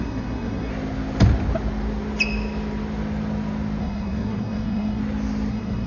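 Steady low background hum in a car shop, with a single thump about a second in and a short ringing tick about a second after it.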